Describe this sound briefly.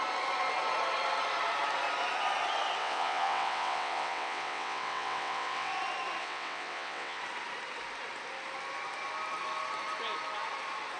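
Audience applauding, with shouts and voices mixed in, slowly dying down.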